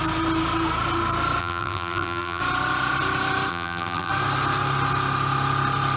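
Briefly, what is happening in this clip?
Vortex turbine rig with a clear acrylic housing spinning, with steady machine noise. Its whine climbs slowly in pitch as the rotor speeds up.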